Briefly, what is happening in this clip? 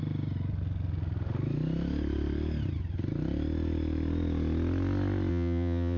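Honda CRF230F dirt bike's single-cylinder four-stroke engine running hard under load on a trail. The revs dip and climb again several times with throttle and gear changes.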